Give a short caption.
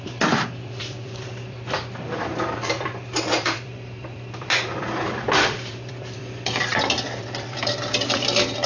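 Eggs being stirred in a stainless steel pot of water: the utensil knocks and scrapes against the pot and the eggs clink together.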